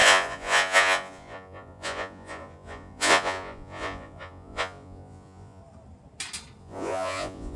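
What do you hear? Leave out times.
A folding camp table being unfolded and set up: its metal frame and slatted top clatter and scrape in rattling bursts, with sharp clicks as parts snap into place.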